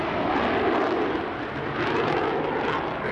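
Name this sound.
jet aircraft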